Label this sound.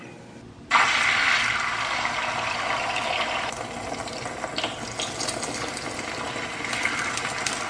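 frying eggs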